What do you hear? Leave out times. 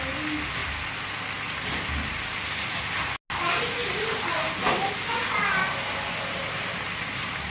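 Chicken, onion and potatoes frying in a pan with a steady sizzle, stirred with a wooden spatula. Voices come in now and then behind it.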